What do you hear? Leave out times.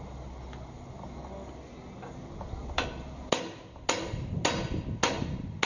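Hammer strikes on steel inside a Krone BiG Pack baler as its repaired ram is refitted.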